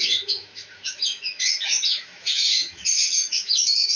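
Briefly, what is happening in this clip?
Several lovebirds chattering, with rapid, high-pitched chirps and squawks running on without pause.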